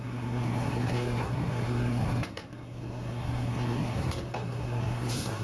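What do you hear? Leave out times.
Metal sauté pans clattering on a restaurant gas range over a steady low hum, with scattered knocks and clinks.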